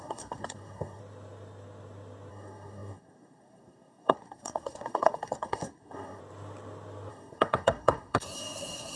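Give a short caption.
A utensil knocks and scrapes against a plastic mixing bowl as pancake batter is stirred, in quick runs of clicks over a steady low hum.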